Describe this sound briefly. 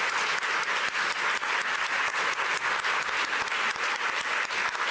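Audience applauding: dense, even clapping from many hands, holding steady throughout.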